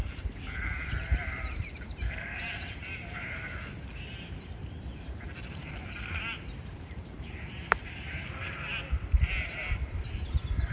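A flock of sheep bleating over and over, many quavering calls overlapping, as the flock calls out at feeding time.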